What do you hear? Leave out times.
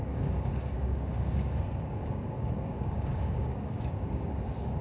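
Inside a double-decker bus cruising at steady speed on an expressway: a steady low engine drone and tyre and road noise, with a constant hum and small ticks and rattles from the body throughout.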